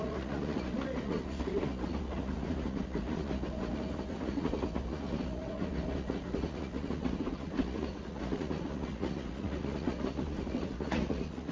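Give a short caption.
Metre-gauge steam train on the move, heard from a carriage window.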